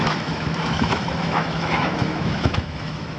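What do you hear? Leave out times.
Hitachi 350 demolition excavator's Isuzu six-cylinder diesel running with a steady hum while its hydraulic sorting grab works.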